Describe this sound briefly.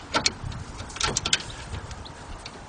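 Irregular metallic clicks and knocks as a Ford Fiesta ST front brake caliper is handled on its carrier and its slider-pin bolts are started by hand, with a low rumble underneath.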